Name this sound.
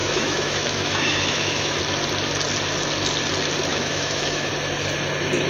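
hum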